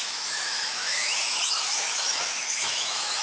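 Electric motors of radio-controlled 4WD off-road buggies whining on the track, several pitches overlapping and sliding up and down as the cars speed up and slow down.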